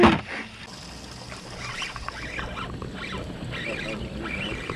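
Water lapping against the hull of a skiff: a low steady wash with light scattered splashes.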